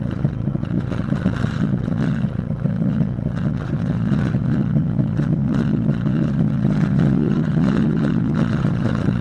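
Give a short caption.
Yamaha RX100's two-stroke single-cylinder engine running under load on a rough, stony dirt track.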